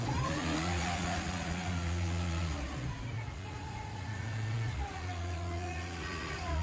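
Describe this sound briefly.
1996 Jeep Wrangler's four-cylinder engine revving hard while driving through mud.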